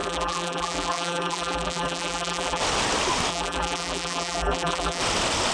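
Splash-pad fountain jets spraying up and splashing down onto a wet stone plaza, a steady rush of falling water.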